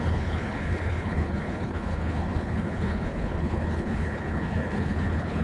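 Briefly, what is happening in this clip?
Railway station ambience.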